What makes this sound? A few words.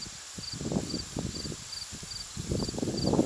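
milk jug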